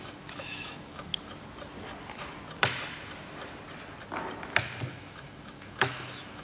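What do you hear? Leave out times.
Sharp clacks of wooden chess pieces being set down on a board: four spread-out strokes.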